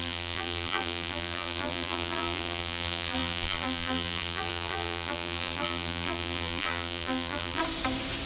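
Chicken drumsticks sizzling on a barbecue grill grate: a steady hiss with many sharp crackles and pops as the fat renders, one pop louder than the rest about six and a half seconds in.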